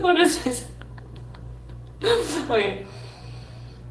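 A woman's wordless vocal sounds: two short, breathy 'mm'-like sighs falling in pitch, one at the start and one a little after two seconds in. She voices them while holding the gentle-breathing, smiling tenderness pattern of Alba Emoting.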